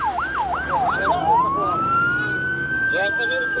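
Emergency-vehicle siren, loud: four quick yelping sweeps in the first second and a half, then a slow rise into a long high wail that begins to fall near the end.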